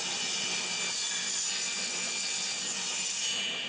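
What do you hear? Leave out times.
A table saw is switched on with a click and its motor spins up to a steady high whine.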